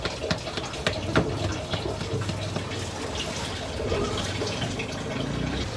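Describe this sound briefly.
A calf nosing and chewing through dry chopped fodder, with steady rustling and small crackles.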